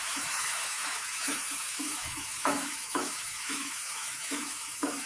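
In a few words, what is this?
stirring pan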